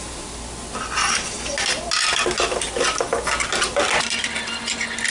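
Hard 3D-printed plastic parts clicking and knocking together as they are fitted by hand: an irregular run of light clicks starting about half a second in.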